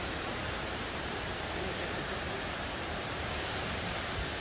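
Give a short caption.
Steady rush of falling water from the Rain Vortex, the indoor waterfall at Jewel Changi Airport.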